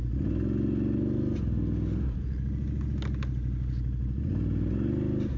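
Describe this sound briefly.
Can-Am Outlander XMR 1000R ATV's V-twin engine running low.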